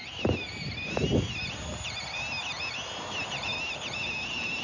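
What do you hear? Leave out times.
Manual pole saw working at a tree limb overhead.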